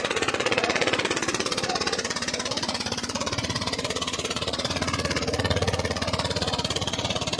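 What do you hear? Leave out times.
Eicher 241's single-cylinder diesel engine labouring at full throttle under heavy load as it drags a disc harrow, a rapid, steady knocking beat with no let-up.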